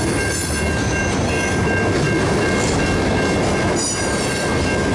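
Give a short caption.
Freight cars rolling past close by at a level crossing: a steady rumble and rattle of wheels on the rails, with the crossing's warning bell ringing steadily underneath.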